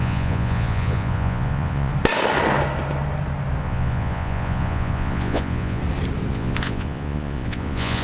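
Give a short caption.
Small firecrackers going off in a frying pan and a steel cooking pot: a few sudden bangs, spread out.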